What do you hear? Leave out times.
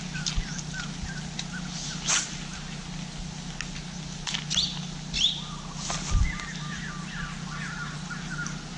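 Birds calling in runs of short, quickly repeated notes across a marsh, over a steady low hum.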